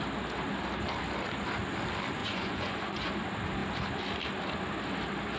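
Steady rushing background hiss, with about five faint clicks spread through it as a steel knife cuts through a rolled chapathi and its blade touches the plastic-covered table.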